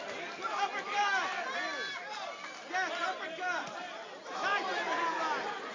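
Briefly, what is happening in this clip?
Crowd of spectators talking and calling out, many voices overlapping throughout.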